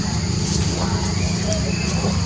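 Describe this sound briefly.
Steady chorus of insects making a continuous high buzz in two pitches, over a low steady rumble.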